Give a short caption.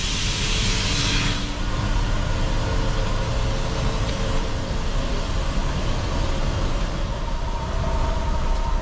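Inside a coach on the move: steady diesel engine and road rumble, the engine note rising several times as the coach pulls away from a toll gate and works up through the gears.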